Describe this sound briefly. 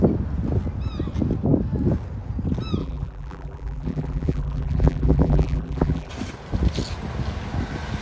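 Skateboard wheels rolling over asphalt and paving slabs: a loud, uneven rumble that swells and fades, with sharp clicks as the wheels cross cracks and joints.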